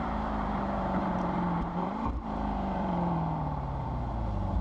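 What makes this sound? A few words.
car exhaust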